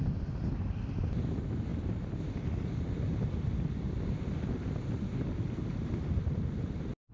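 Airflow buffeting the camera microphone during a paraglider flight: a steady, loud rushing noise heaviest in the low end. It drops out for a moment near the end.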